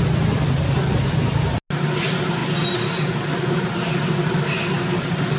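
Steady, high-pitched chorus of forest insects, cutting out completely for a split second about two seconds in before carrying on.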